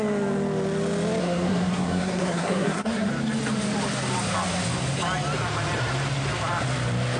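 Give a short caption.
Several Volkswagen Beetle folk-race cars with air-cooled flat-four engines revving hard as the pack races on a gravel track, the engine notes rising and falling with throttle and gear changes.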